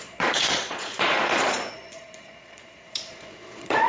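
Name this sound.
spinning top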